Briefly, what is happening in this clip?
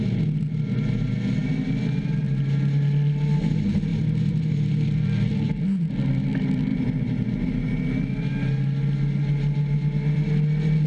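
Motorcycle engine heard close up from an onboard camera, running steadily under way. Its note rises and falls with the throttle and dips briefly several times.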